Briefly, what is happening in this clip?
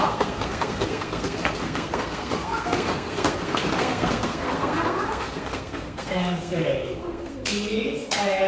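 Young children's voices talking and calling out in a classroom, coming and going throughout.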